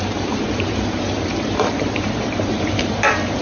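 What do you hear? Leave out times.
Thick chilli sauce with chicken simmering and bubbling in a pot as a spoon stirs it, with a few clinks of the spoon against the pot.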